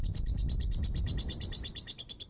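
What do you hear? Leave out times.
Lovebird's ngekek: a long, unbroken, harsh rapid chatter.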